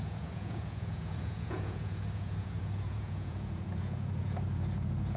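Steady low engine hum in the background, with a few faint clicks of hand tools on metal.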